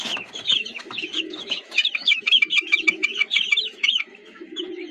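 A flock of young Sonali chickens calling, many short shrill cheeps overlapping, with lower, longer calls underneath. The high calling thins out near the end.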